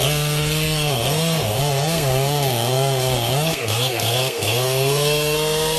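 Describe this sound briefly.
Large two-stroke chainsaw cutting into trembesi (rain tree) wood, its engine pitch wavering and dipping as it loads in the cut.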